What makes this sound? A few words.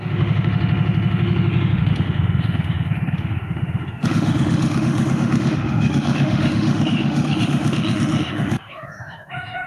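engine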